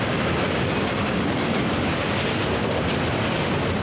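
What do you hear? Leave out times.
A loaded freight train of double-deck car-carrier wagons rolling past, its wheels clattering steadily on the rails.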